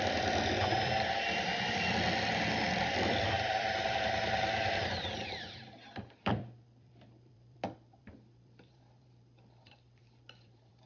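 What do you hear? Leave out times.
Electric hand mixer running steadily with a wavering whine, its beaters churning a thick butter, sugar and egg mixture in a glass bowl.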